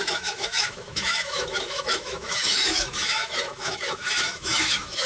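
A wire whisk scraping and rattling against a pan in quick, even, repeated strokes, whisking flour into pan juices to thicken them into a gravy.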